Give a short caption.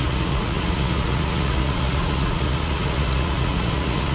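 Helicopter in flight: a steady rotor and engine drone with a strong low hum, unchanging in level throughout.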